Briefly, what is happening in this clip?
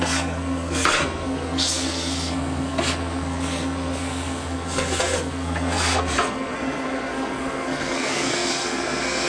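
Citizen K16 sliding-headstock CNC automatic lathe running through a machining cycle.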